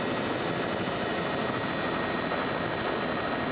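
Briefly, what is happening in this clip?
Helicopter's engine and rotor running steadily, heard from inside the cabin as it descends to land. A steady high whine sits over a dense rotor noise with a fast beat.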